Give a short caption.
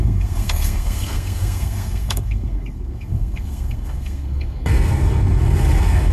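Low rumble of a minivan's engine and road noise heard inside the cabin.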